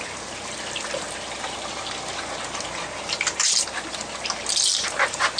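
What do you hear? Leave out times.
Wet squelches, slaps and drips of a large rock octopus being handled on a boat deck and pushed into a mesh net bag, over a steady hiss.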